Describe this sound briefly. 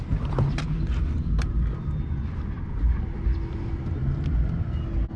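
Steady low vehicle rumble with scattered sharp clicks and taps as hands press cleaning putty against plastic car door trim.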